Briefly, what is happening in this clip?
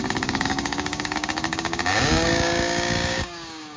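Yamaha RD350 two-stroke twin with aftermarket expansion chambers, running steadily.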